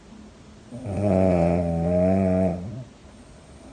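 A sleeping pug giving one long, low-pitched snore of about two seconds, starting about a second in.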